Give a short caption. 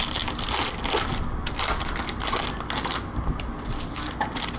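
Topps Chrome baseball card pack wrappers crinkling and tearing, with stiff cards clicking and sliding against each other as stacks are flipped through by hand in irregular bursts.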